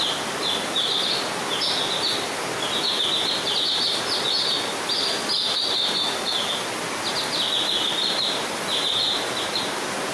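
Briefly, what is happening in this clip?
Several baby chicks peeping: short, high chirps coming a few at a time, one after another, throughout.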